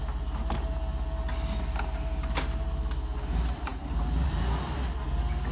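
Forklift engine running with a steady low pulsing, a thin steady whine over the first three seconds, and a few sharp clicks and knocks; the engine gets fuller and a little louder about three and a half seconds in.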